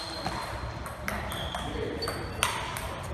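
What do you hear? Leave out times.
Table tennis rally: a ball ticking off paddles and bouncing on the table in a series of short, sharp clicks, echoing in a large hall.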